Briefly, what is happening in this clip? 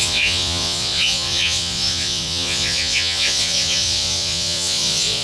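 A flock of caged budgerigars chattering without a break: a dense warbling mixed with many short, sharp chirps.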